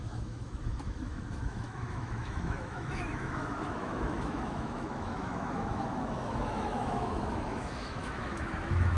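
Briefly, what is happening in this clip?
Cars passing on the bridge roadway: a steady wash of road traffic.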